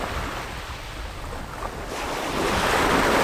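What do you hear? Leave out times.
Sea waves breaking and washing in around shoreline rocks.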